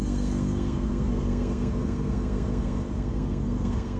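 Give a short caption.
Motorcycle engine running at low speed in crawling traffic. It is steady most of the time.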